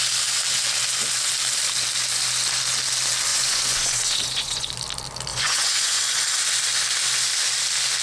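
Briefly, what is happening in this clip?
Thick beef steak sizzling and frying in hot butter in a pan.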